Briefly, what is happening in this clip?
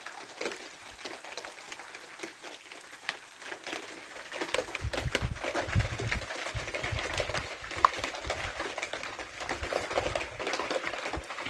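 Rain falling as a dense patter of drops.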